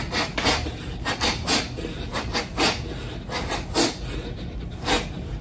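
Short, sharp exhaled breaths timed with shadowboxed elbow strikes, roughly two a second, with a pause of about a second just after the middle.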